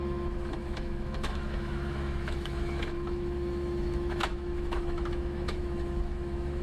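Cat 307 excavator's diesel engine running steadily under load, with a steady high whine over the drone, while the grapple works boulders; several sharp knocks and clicks sound through it.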